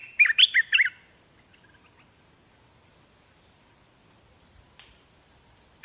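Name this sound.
bulbul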